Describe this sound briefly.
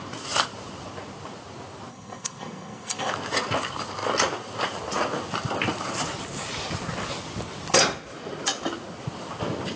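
Scattered small clicks and rustles of things being handled.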